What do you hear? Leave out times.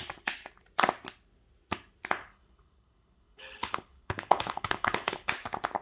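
A plastic candy surprise egg's wrapper and shell being handled and peeled open by hand. Several spells of crinkling and crackling, with sharp clicks and snaps between them.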